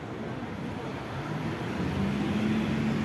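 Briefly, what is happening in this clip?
Road traffic on a wet street.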